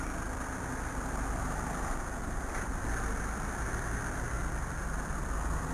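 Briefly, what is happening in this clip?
Road traffic running close by.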